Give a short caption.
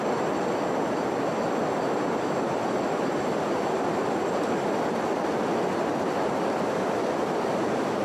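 Steady rush of a river flowing below the bridge, an even unbroken noise with faint steady high-pitched tones over it.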